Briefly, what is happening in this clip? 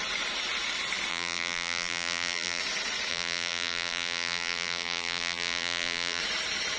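Sawmill machinery running steadily while a large mahogany log is sawn into slabs: a constant mechanical drone with a high whine and no breaks.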